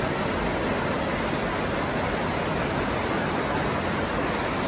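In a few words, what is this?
water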